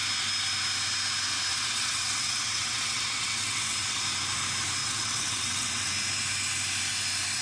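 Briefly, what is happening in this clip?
Gulfstream G450 business jet's two Rolls-Royce Tay turbofans running at low taxi power as the jet rolls on the runway. The sound is a steady jet rush with several thin, high whistling tones over it, and no spool-up.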